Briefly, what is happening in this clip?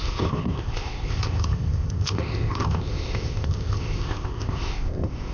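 Water sloshing and lapping against a kayak hull as it moves across open water, with scattered knocks and clicks from handling the rod and gear.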